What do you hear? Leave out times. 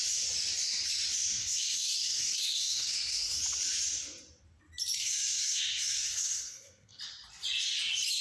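Several budgerigars warbling and chattering: long runs of high chirps and squawks with brief pauses between them.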